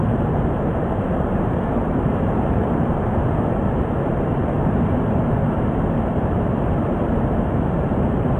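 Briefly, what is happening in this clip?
Waterfall pouring down onto rock: a steady, unbroken rush of falling water, deep and even in level throughout.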